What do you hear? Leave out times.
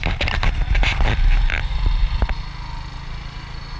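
Boda-boda motorcycle riding over a rough dirt road, recorded on the bike: a steady low rumble of engine, wind and road noise with frequent sharp knocks and rattles as the bike jolts over bumps.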